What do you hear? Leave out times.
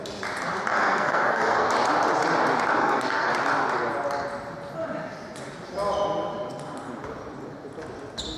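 Sports-hall ambience during table tennis play: scattered sharp clicks of ping-pong balls on bats and tables, with voices in the hall.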